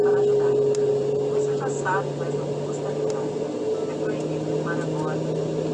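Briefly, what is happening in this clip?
Cabin noise inside an Embraer ERJ 195 on the ground: the twin turbofan engines' steady hum with a low whine that creeps slightly upward in pitch.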